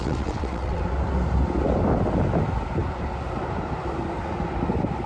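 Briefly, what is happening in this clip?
Doosan DX350LC excavator's diesel engine running under hydraulic load as the boom and arm with a shear attachment are moved.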